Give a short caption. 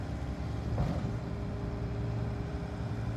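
Case TR270 compact track loader's 74 hp Tier 4 diesel engine running under load as the loader arms and bucket are worked, with several sharp metallic clanks.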